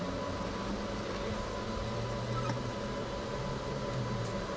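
Electric go-kart driving, heard from onboard: a steady noise with a low motor hum that slowly shifts in pitch.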